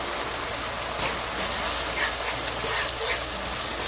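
Onion and tomato sauce base sizzling and simmering in oil in a frying pan: a steady hiss with scattered small pops.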